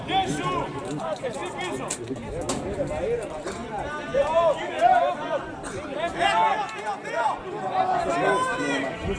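Several men's voices talking and shouting over one another: players on the pitch and spectators on the sideline of a football match.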